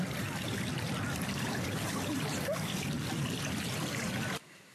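Water trickling and splashing out from under the floating sphere of a granite kugel fountain while the ball is spun by hand. The sound stays steady, then cuts off suddenly about four and a half seconds in.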